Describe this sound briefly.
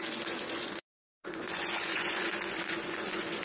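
Tempering sizzling in hot oil in a kadai: mustard seeds, dry red chillies, curry leaves and sliced shallots frying with a steady hiss and a few light crackles.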